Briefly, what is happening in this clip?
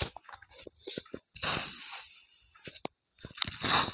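Kinetic sand crunching and crumbling as a metal melon-baller scoop presses and cuts into it. It comes as a series of short grainy crunches with sharp clicks, separated by brief silences.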